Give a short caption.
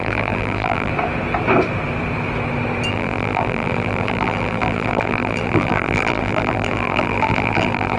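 Ceiling fan running, its motor giving a steady low hum with a steady high whine above it. Scattered light clinks and ticks come and go irregularly over the hum.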